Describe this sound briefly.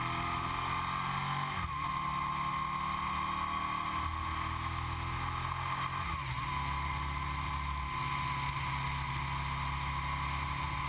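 Aprilia RSV 1000's 60-degree V-twin running through Arrow aftermarket silencers, heard from on board while riding.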